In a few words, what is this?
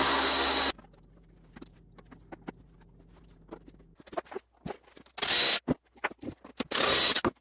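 cordless drill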